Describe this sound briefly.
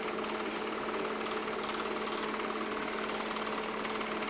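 8mm film projector running: a steady, fast mechanical clatter over a constant low tone.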